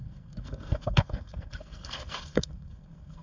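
Irregular light taps, clicks and short scrapes of hand work on a plastic tank, with two sharper clicks, about a second and two and a half seconds in, over a low steady hum.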